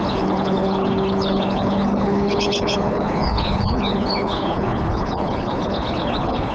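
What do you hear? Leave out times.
Great tit nestlings in the nest cavity giving short high cheeping calls in scattered bursts.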